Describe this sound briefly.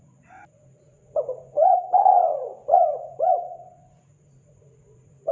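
Spotted dove (tekukur) cooing.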